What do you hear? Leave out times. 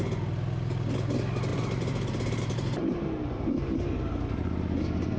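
Honda CR250R's two-stroke single-cylinder engine revving up and down as the dirt bike is ridden over rough trail, with the bike clattering over the rough ground. At times it drops to a steady idle.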